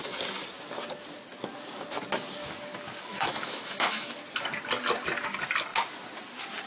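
A few light, sharp clicks and taps with faint watery sounds: watercolour painting tools being handled, a brush rinsed and tapped against a water container.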